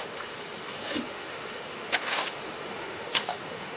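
Wet cement mortar being worked with a metal hand tool: a few sharp scrapes and knocks, the longest a short scrape about two seconds in.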